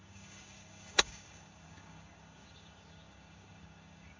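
A single sharp click about a second in: a Callaway Opus wedge striking a golf ball on a short pitch shot.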